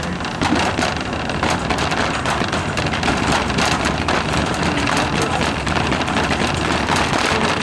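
Wire shopping cart rattling and clattering continuously as it is pushed along, its wheels rolling over a hard store floor.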